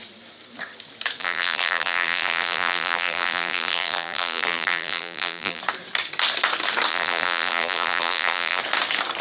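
Audience applauding with many hands clapping. It starts about half a second in and thins out near the end.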